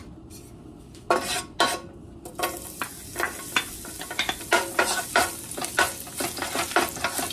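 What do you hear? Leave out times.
Oil sizzling in a nonstick pan as chopped garlic and diced pieces fry, with a wooden spatula knocking and scraping against the pan again and again.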